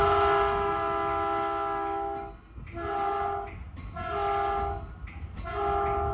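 Caltrain train's multi-tone air horn sounding one long blast and then three short ones, over the low rumble of the train running.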